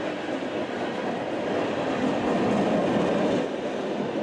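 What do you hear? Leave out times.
Freight train tank cars rolling past close by: steady wheel-on-rail noise that swells and fades, with rhythmic clickety-clack of wheels over rail joints in places and a few brief high wheel squeals.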